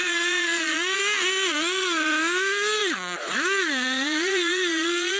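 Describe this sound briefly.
Large Stihl chainsaw idling in the felling cut.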